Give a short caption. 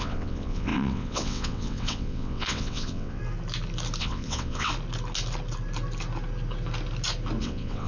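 Close-up eating sounds: chewing and biting with scattered sharp crunches as grilled chicken is eaten by hand. A steady low hum runs underneath.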